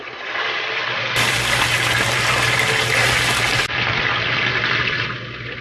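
Food frying in hot oil in a pan: a steady sizzling hiss that swells in and fades out near the end.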